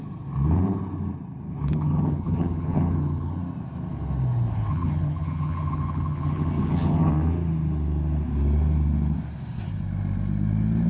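Heavy truck tractor unit driving past and pulling away, its diesel engine rising in pitch and dropping back several times as it works up through the gears. Two short sharp clicks come about six and nine seconds in.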